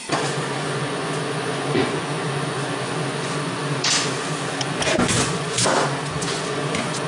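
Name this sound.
gas stove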